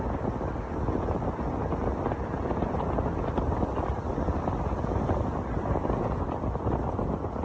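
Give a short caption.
Wind noise on the microphone and road noise from a car driving. The noise fades as the car slows in traffic.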